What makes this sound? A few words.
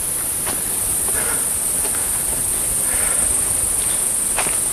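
insect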